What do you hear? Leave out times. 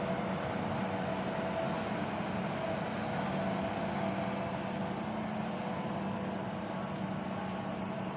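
Self-propelled forage harvester chopping standing maize for silage, its engine and chopper running steadily with a constant hum and whine.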